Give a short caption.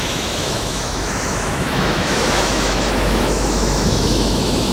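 Hands rubbing and stroking a soft fluffy blanket close to the microphone: a continuous rushing swish that swells and fades in slow waves.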